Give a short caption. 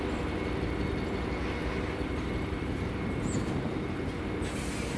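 SM42 diesel-electric shunting locomotive running steadily as it pulls a string of hopper wagons away, its engine note fading as it recedes.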